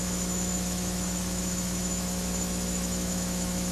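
Steady electrical hum with a faint hiss, a recording's noise floor with no other sound over it.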